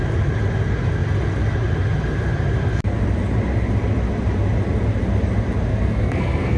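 Steady low rumble and hiss inside a 500 series Shinkansen car running along the line. There is a brief dropout about three seconds in, and a faint high steady whine joins near the end.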